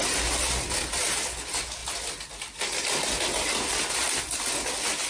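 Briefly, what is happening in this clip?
Foil fringe curtain rustling and crinkling in irregular bursts as it is handled and hung up, with occasional light taps.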